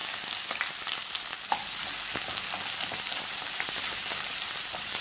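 Freshly added chopped onion sizzling in hot sesame oil in a non-stick kadai: a steady hiss with small scattered crackles, stirred with a wooden spoon as it starts to sauté.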